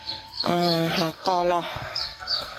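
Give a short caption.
Chickens calling: a few drawn-out calls.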